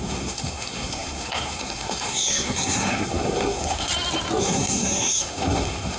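A flock of Sakız-cross ewes bleating a few times as they are walked along, with two sharp clicks, one about one and a half seconds in and one near the end.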